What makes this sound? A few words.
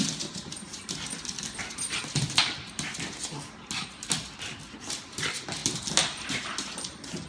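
dog claws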